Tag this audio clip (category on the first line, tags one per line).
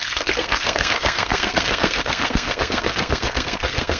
Soundscapes > Indoors
mixing
shaker
powder
H1n
MovoX1mini
water
shaking
drink
instant